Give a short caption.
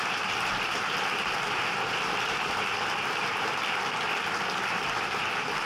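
A large seated audience applauding.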